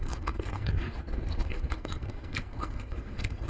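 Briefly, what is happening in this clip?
Close-miked chewing and crunching of mouthfuls of rice and vegetables eaten by hand, with a steady run of small wet mouth clicks and crisp bites.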